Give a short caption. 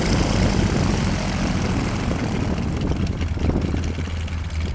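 Strong wind buffeting the microphone: a loud, steady low rumble with a constant drone underneath, the same wind that is filling the landed parachute canopy.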